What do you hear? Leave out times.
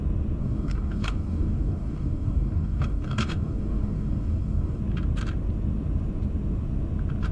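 Small metal screws clicking against a clear plastic plate as they are set into its holes one by one: scattered, irregular light clicks, some in quick pairs, over a steady low hum.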